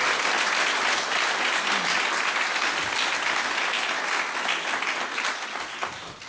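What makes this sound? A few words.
applause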